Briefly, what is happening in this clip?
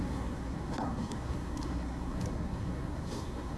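Three short, sharp knocks over a low steady hum.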